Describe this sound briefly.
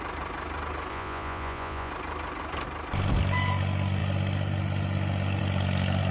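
A small motor-driven DIY toy tractor running, with a dense mechanical whir.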